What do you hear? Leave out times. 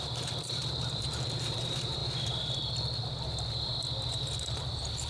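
A steady, high-pitched chorus of insects chirping outdoors over a low, even rumble.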